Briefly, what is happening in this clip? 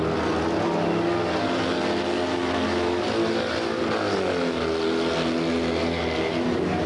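Engines of two Fiat 126p race cars running hard at high revs, a droning note from more than one engine at once.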